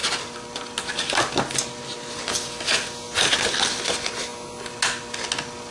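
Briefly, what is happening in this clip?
Paper being folded and pressed into shape by hand on a work surface: irregular crisp crackles, taps and a few sharper clicks.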